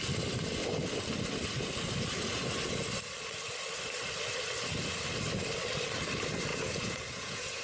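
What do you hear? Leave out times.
Wood fire burning under a pot of frying zucchini, with gusty wind rumbling on the microphone.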